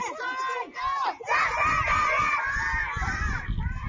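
A group of schoolchildren shouting a Hindi slogan together. The chant breaks briefly about one and a half seconds in, then comes back louder and is held longer.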